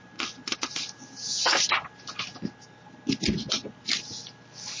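Sheets of paper being handled and slid on a desk, with a scattering of light taps and clicks and two brief swishes of paper, one about one and a half seconds in and one near the end.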